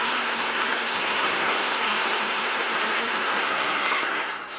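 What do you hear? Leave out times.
Airless paint sprayer spraying a ceiling: a steady loud hiss of atomised paint over a steady low hum.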